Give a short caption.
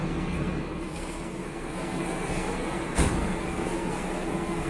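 Large diesel coach engine idling steadily.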